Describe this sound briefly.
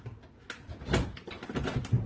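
A cat clambering between an over-the-range microwave and an open wooden kitchen cabinet.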